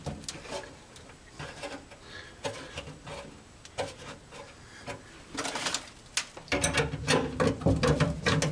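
Scattered clicks and scrapes of hands working metal parts inside a VW bus's engine bay above the fuel tank. About two-thirds of the way in they give way to a denser run of louder knocks and rattles with a ringing tone.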